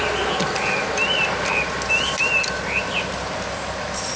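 A bird chirping: a string of short rising-and-falling calls over a faint steady hum, with one sharp click about halfway through.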